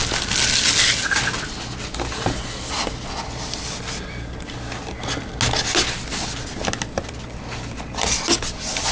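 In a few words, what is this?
shrink wrap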